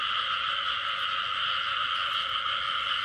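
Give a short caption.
Dense chorus of many frogs calling at once, a steady unbroken din. It is the breeding chorus of frogs gathered after the season's first rain.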